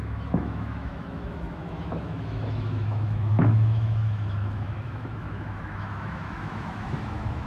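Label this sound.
vehicle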